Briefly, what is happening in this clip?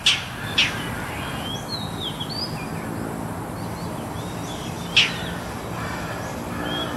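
Indochinese roller giving its harsh, scolding calls.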